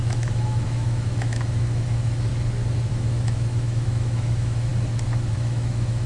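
Steady low hum, with a few faint short clicks, computer mouse clicks, scattered through it.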